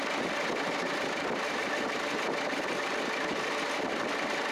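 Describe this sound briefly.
A short steady tone.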